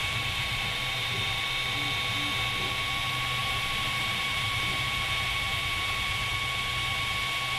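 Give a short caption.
Voxelab Aquila 3D printer running while printing: a loud, steady whir with a constant high whine.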